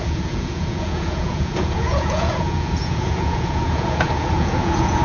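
Small electric motor and gearbox of an RC rock crawler whining as it crawls slowly over boulders. The whine grows louder near the end, and a couple of sharp clicks come from the rock. A steady low rumble runs underneath.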